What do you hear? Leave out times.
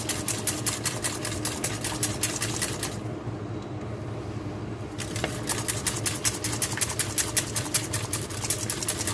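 Spiral wire whisk beating brown sauce in a stainless steel saucepan.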